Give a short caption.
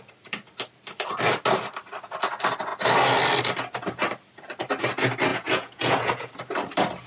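Large cardboard box being opened: a blade scraping and cutting along the packing tape, with cardboard flaps scraping and knocking, and many small scratches and clicks.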